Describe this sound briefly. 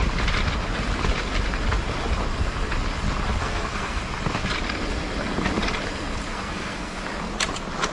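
Wind buffeting the microphone and a mountain bike's tyres rumbling over a dirt trail, with scattered clicks and rattles from the bike.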